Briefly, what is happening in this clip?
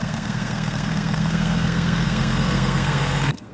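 Box truck's engine and tyres approaching along the road, the low engine note getting steadily louder as it nears.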